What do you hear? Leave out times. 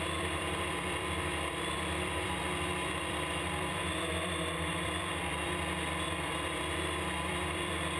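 Hexacopter's six electric motors and propellers running in flight: a loud, steady hum of several tones at once, picked up by a camera mounted rigidly on the multirotor's frame.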